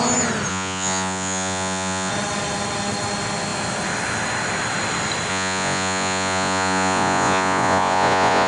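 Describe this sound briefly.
Quadcopter drone propellers whining in flight, their pitch gliding up and down as the drones manoeuvre.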